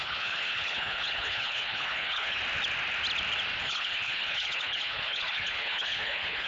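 Bald eagle chicks peeping: many short, high, rising peeps, often in twos and threes, starting about half a second in, over a steady faint hiss.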